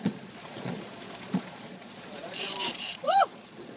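Water splashing and churning at the boat's side as a hooked fish thrashes at the surface, with a louder burst of splashing about two and a half seconds in. A short rising-and-falling vocal whoop follows just after it.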